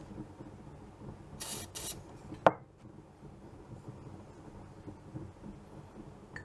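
Two short hisses from an aerosol can of Bisley silicone oil about one and a half seconds in, followed a second later by a single sharp knock, the loudest sound. Faint rubbing of a cloth on the metal cylinder follows.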